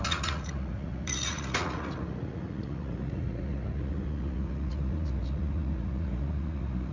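Slag being knocked and scraped off a freshly stick-welded fillet bead: a quick clatter of small hits and scraping in the first second, and another short burst about one and a half seconds in. A steady low hum runs underneath, with a few faint ticks later.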